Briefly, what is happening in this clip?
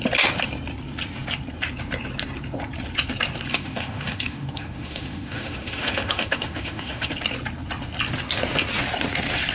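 Close-miked eating: chewing, lip smacks and soft crunches of crumb-coated food.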